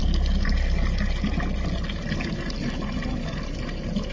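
Spring water pouring steadily in a thin stream from a wooden spout, splashing onto rock and into a water-filled log trough.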